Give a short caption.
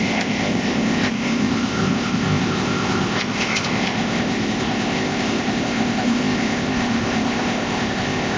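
Under-floor machinery of a standing railcar running with a steady hum and one constant tone, with a few faint clicks.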